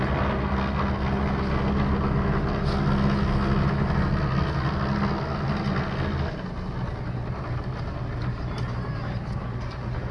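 The diesel engines of a Tamar-class RNLI lifeboat manoeuvring under power give a steady low hum. The hum eases off about two-thirds of the way through as the throttle comes back.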